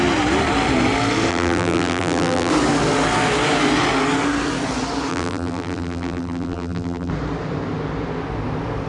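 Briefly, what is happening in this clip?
A pack of dirt late model race cars running at full throttle around a dirt oval, their engines wavering in pitch.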